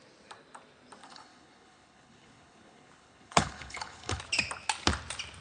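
Table tennis rally: a celluloid table tennis ball clicking sharply off bats and table in quick succession, starting about three and a half seconds in after a few faint taps.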